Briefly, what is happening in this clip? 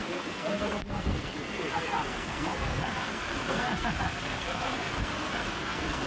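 Steady rushing of water among rocks on a seashore, with people's voices talking indistinctly now and then.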